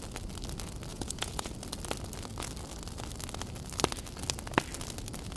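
Fire burning: a steady low rumble of flames with scattered crackles and sharp pops, the three loudest pops in the second half.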